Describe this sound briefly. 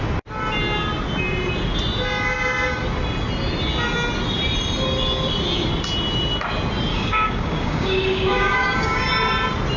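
Jammed city traffic: many vehicle horns honking short toots at different pitches over the steady noise of idling and creeping engines.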